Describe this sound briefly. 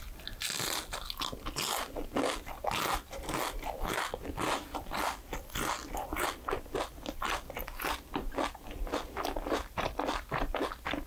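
A person eating dessert close to the microphone: bites and chewing.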